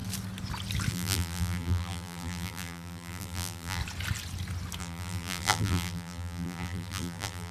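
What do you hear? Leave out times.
Muddy water trickling out of a culvert pipe, with scattered clicks and splashes as sticks are pulled from the pipe mouth by hand.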